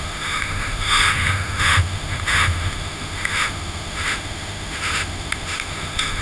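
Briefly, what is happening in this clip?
Quad (ATV) engine running low and muffled, a steady low rumble, with a few sharp clicks now and then.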